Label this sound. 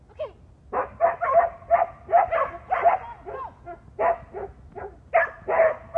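dog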